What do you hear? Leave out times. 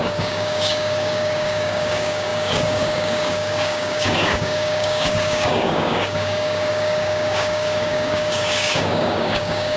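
Vacuum cleaner running steadily with a constant whine, its bare hose end sucking over a fabric pillow. The hiss of air briefly surges several times as the nozzle moves over and presses into the cloth.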